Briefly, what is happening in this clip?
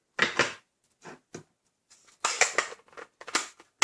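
Hinged plastic ink pad cases being handled and snapped shut: a series of sharp plastic clicks and snaps in small clusters.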